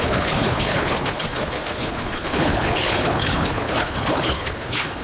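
Match-factory machinery running: a steady mechanical clatter with many sharp clicks, a little denser in the second half.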